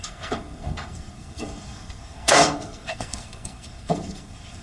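Sheet-metal cabinet of a Maytag A512 top-load washer being handled and lined back up: one loud clank with a short ring about two and a half seconds in, and a few faint knocks and rubs around it.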